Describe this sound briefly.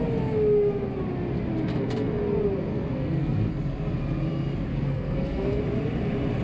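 Snowplow vehicle's engine running steadily under way, its pitch rising and falling as the revs change, with a couple of faint clicks.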